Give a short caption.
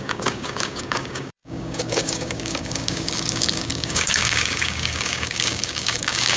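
Hands squeezing and poking slime, making wet clicking and crackling pops.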